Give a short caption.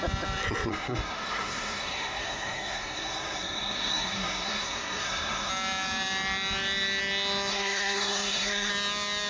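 Radio-controlled model airplane's motor and propeller giving a steady buzzing drone overhead.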